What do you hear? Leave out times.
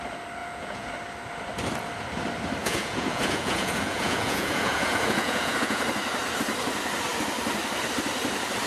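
Level-crossing warning bell ringing in a steady repeated clang. The sound builds as a JR 285 series sleeper train approaches.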